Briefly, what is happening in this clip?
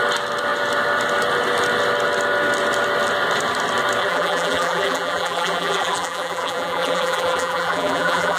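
Model freight train rolling past on the layout: a steady mechanical whir and rattle of the cars' wheels running on the track.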